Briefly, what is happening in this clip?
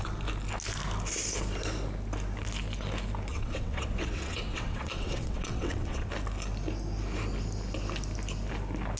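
Close-miked chewing of a mouthful of vegetable biryani eaten by hand: irregular sharp mouth and teeth clicks, a few of them louder, over a steady low hum.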